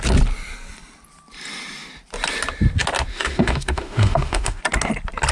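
Irregular clicks, knocks and light rattles of small hard objects being handled, dropping out briefly about a second in, then coming thick and fast.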